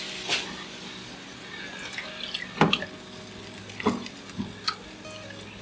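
Raw eggs dropped from a bowl plopping and splashing into a pan of hot, bubbling poaching water: a handful of separate splashes, the loudest about three seconds in.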